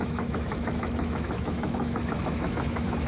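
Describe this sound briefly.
Diesel excavator engine sound running steadily with a rapid, even knock while the RC excavator drives forward on its tracks.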